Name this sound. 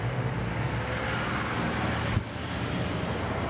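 jet airliner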